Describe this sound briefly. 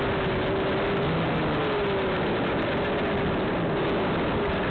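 Stock Yamaha Banshee ATV's twin-cylinder two-stroke engine pulling hard, its pitch climbing in steps through the gears.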